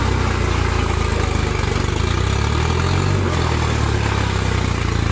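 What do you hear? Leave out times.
Swaraj 735 FE tractor's three-cylinder diesel engine running under load as it drives its cage wheels through flooded paddy mud, puddling the field.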